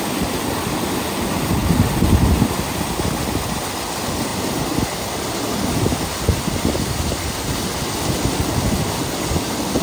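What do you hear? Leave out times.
Small waterfall pouring into a river pool: a steady rush of falling water, with low gusts of wind on the microphone.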